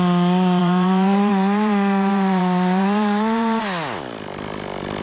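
Stihl chainsaw running at full throttle, cutting through a pine trunk, its engine note steady and high. About three and a half seconds in, the throttle is released and the revs drop away to idle.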